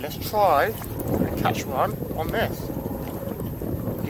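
Several short, high voice sounds without clear words over a steady rush of wind on the microphone and water around a small inflatable boat.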